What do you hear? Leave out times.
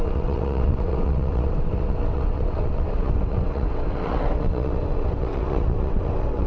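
Steady wind rush and road noise from a Honda Gold Wing motorcycle cruising at road speed, with its engine humming underneath.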